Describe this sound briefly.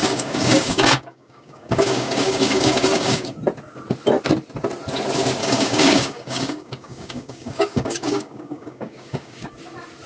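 Washing up at a stainless steel kitchen sink: tap water running while a pan is rinsed and scrubbed, with scattered knocks and clatter against the sink. The sound breaks off abruptly a few times.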